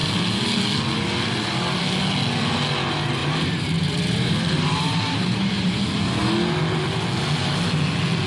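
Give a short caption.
Several off-road derby cars' engines revving hard and easing off, overlapping one another as the cars race around a dirt track; loud and continuous.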